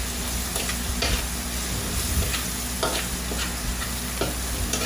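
Minced garlic and onion with pork bouillon cubes sizzling in a metal pan, stirred with a utensil that scrapes and clinks against the pan a handful of times.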